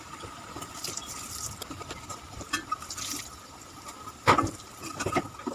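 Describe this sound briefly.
Breaded paneer cutlets deep-frying in hot oil in an aluminium kadai, a steady sizzle, with several sharp metallic clicks as a slotted spoon knocks against the pan.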